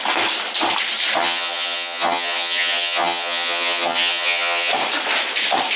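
Water hissing and spattering in a steady stream, with soft knocks about once a second.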